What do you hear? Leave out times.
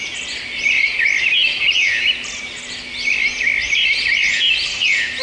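Birdsong ambience: many small birds chirping and twittering steadily.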